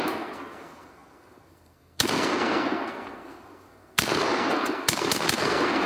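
RIA VR80 12-gauge semi-automatic shotgun firing high-brass shells. There is a shot near the start, another about 1.9 s in, and one about 3.9 s in, followed by a quick string of shots close together about a second later. Each shot echoes and dies away over a second or two, and the action cycles fine with the high-brass loads.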